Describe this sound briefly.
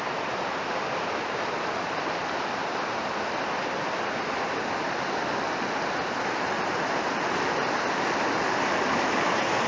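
Fast white-water mountain river rushing over rocks as a steady wash of water noise.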